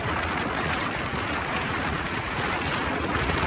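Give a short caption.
Steady tyre and wind noise of a Mercedes-Benz car driving along a paved road, with no changes.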